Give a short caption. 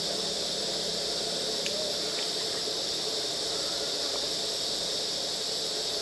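Steady, high hiss of an insect chorus in tropical forest.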